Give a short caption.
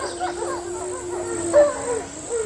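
Wolves howling in chorus: many overlapping wavering howls and yips, with one long low howl held level, over a steady high trill of crickets.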